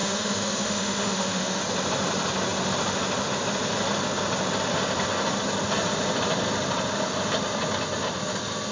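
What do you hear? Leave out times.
Caterpillar D10N bulldozer's diesel engine running under load as it pushes dirt, a steady heavy drone.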